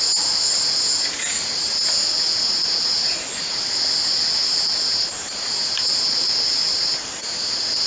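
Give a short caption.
Rainforest insects calling.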